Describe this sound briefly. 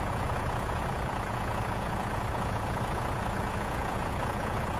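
Diesel engine of a Scania 94D/260 street sweeper truck idling steadily.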